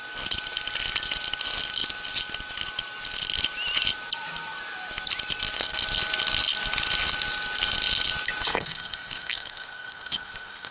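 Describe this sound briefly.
Scattered small clicks and taps of hard plastic and metal parts being handled and fitted together: the housing, gearbox and screws of a Ryobi cordless caulking gun being reassembled with a screwdriver.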